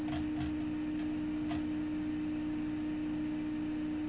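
A steady low hum on one pitch, with a few faint clicks of a mouse scroll wheel in the first two seconds.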